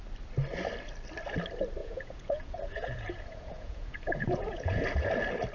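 Water heard underwater as a child swims close by: muffled sloshing and gurgling over a steady low rumble, busier twice, for about two seconds each time.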